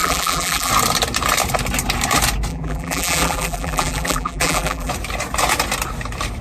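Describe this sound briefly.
Close-up eating sounds: chewing a sourdough burger and curly fries.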